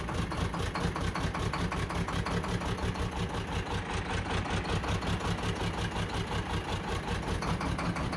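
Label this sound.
tractor engine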